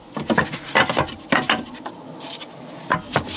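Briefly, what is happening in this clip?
Loose wooden boards being shifted and laid into a wooden horizontal beehive box by gloved hands: irregular wooden knocks, clatters and scrapes, with short quiet gaps between.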